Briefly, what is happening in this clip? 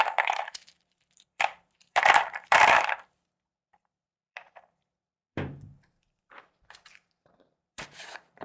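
Square plastic storage containers being handled: lids twisted and pulled off with a run of clicks and scrapes.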